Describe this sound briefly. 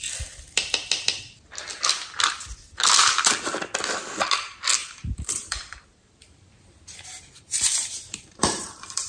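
Small plastic cases and containers being handled and opened by hand: irregular clicks, scrapes and rustles of plastic, with short quiet gaps between them.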